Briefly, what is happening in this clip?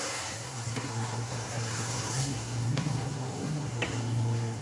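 Metal spoon stirring chopped long beans into fried minced meat and oil in a pressure-cooker pot, with a steady sizzle and a few sharp clicks of the spoon against the pot. A steady low hum runs underneath.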